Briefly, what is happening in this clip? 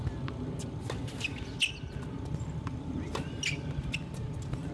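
Tennis balls being struck with forehands and bouncing on a hard court.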